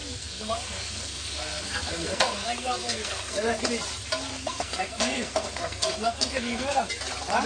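Crab pieces sizzling as they fry in oil in an aluminium karahi. From about one and a half seconds in, a metal spatula stirs and scrapes them, clinking sharply against the pan many times.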